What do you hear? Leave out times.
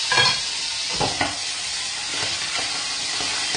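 Escarole frying in olive oil in a pan, with a steady sizzle. It is stirred with a wooden spoon that knocks and scrapes against the pan several times.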